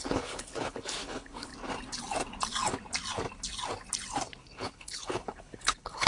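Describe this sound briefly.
Hard ice cubes being bitten and chewed: a continuous, irregular run of sharp crunches and cracks.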